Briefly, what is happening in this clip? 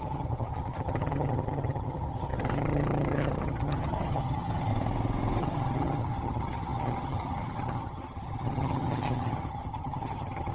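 Royal Enfield Himalayan 411's single-cylinder engine running under load as the motorcycle rides over a rough, bouldery track. A few sharp knocks stand out from the steady engine pulse.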